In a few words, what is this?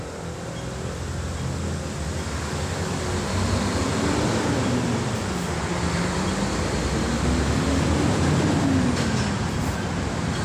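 traffic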